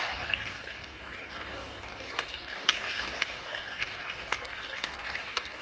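A crowd of feeding fish splashing and slurping at the water surface: a continuous patter of small splashes with a louder splash right at the start.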